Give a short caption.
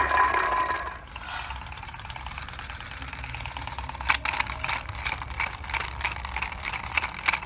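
Small homemade toy robot car driven by a cell-phone vibration motor, buzzing and rattling as it moves across concrete.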